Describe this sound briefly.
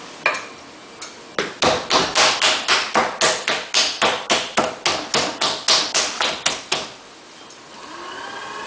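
A lump of about 8 pounds of potter's clay thumped down hard.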